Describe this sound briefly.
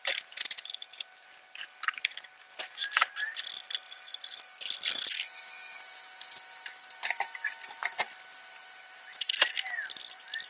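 Sped-up clicks, taps and rattles of small plastic and metal parts of an Elna sewing machine being handled as the bobbin case is taken out and the hook area is brushed of lint and oiled.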